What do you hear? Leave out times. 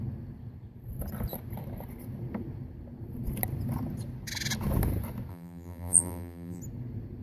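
Blue tits and great tits at a bird table: wing flutters as birds land and take off, light pecking taps, and a few short, very high thin call notes.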